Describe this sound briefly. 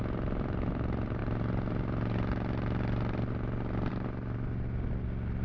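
Triumph Scrambler 900's parallel-twin engine breathing through a ZARD aftermarket exhaust, running steadily at highway cruising speed.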